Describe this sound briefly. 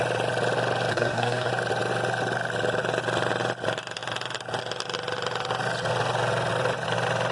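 Scroll saw running, its reciprocating blade cutting steadily through a glued-up poplar and walnut blank.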